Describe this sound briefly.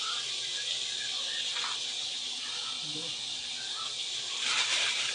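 Pieces of raw duck meat in water being stirred with a wooden spatula in an aluminium pot on the stove.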